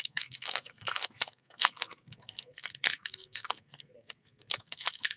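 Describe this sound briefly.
Foil wrapper of a baseball card pack being torn open by hand: a run of crinkles, crackles and rustles.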